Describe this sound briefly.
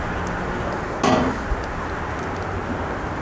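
Metal baking tray and tool knocking and scraping against the brick floor of a wood-fired oven as the tray of buns is slid in.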